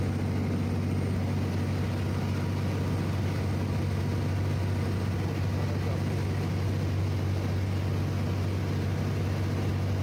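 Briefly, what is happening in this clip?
Passenger speedboat under way at cruising speed: its engine makes a loud, steady low drone, over the hiss of the wake and spray rushing past the hull.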